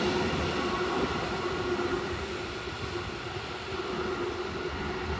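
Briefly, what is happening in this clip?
Electric multiple unit pulling away along the rails, its rolling noise and steady hum fading as it recedes into the distance.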